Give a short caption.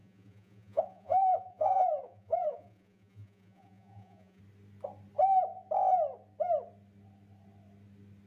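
Spotted dove cooing.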